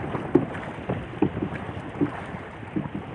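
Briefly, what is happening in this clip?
A wooden paddle being worked through the water from a small boat, with short knocks and splashes at each stroke. Wind buffets the microphone.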